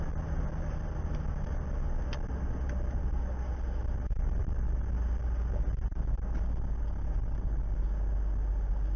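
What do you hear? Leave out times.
Steady low rumble of road, tyre and engine noise heard inside a car driving on a wet highway.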